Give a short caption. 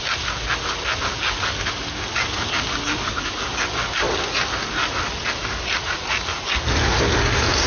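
Tomahawk steak sizzling on a gas grill grate.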